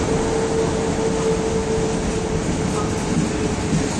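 Passenger coaches of a locomotive-hauled train rolling slowly past along the platform: a steady rumble with a constant hum, and a couple of short knocks near the end.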